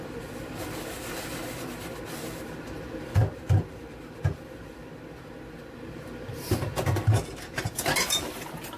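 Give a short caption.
Pots and dishes being hand-washed with a sponge in a stainless steel sink: soft scrubbing, with pots and pans knocking against each other and the sink now and then.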